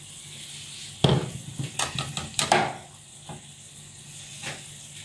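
Lidded glass jars of sauce being set down upside down on a granite countertop: a heavy knock about a second in, then a run of clinks and knocks, and a few lighter taps later, over a steady faint hiss.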